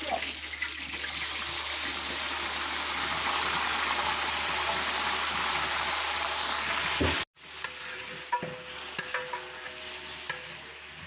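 Blended onion paste sizzling in hot oil in a large aluminium pot as it is stirred with a long-handled metal spatula. The steady sizzle swells about a second in, cuts out abruptly about two-thirds of the way through, and comes back quieter with a few short scrapes of the spatula.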